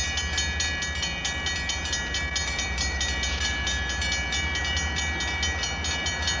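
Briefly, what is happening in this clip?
An approaching Santa Fe diesel freight locomotive, its low engine rumble growing louder as it nears.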